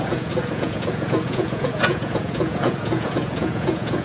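An engine running steadily at idle with a regular, even beat and light clicking.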